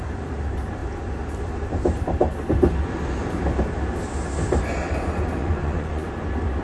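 Steady low rumble of a vehicle's road and engine noise, heard inside the cabin.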